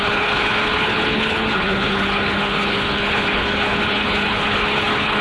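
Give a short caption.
Formula 3 race car engine heard through the onboard camera, running hard under acceleration with its pitch slowly climbing.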